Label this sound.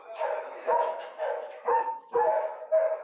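dog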